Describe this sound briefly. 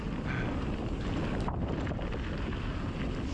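Wind buffeting the microphone at speed on a mountain-bike descent, over a steady low rumble of tyres on dirt trail, with a few sharp rattles from the bike.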